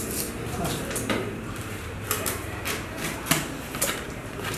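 Utility knife blade scraping and slicing through the packing tape and plastic wrap on a cardboard box, in a run of irregular short scratches and clicks.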